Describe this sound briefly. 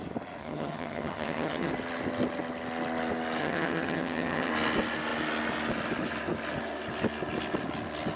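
Wind buffeting the microphone throughout.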